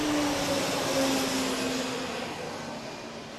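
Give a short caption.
Jet airliner flying low overhead.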